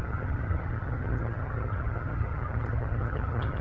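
Steady low outdoor rumble with a few faint ticks about three and a half seconds in.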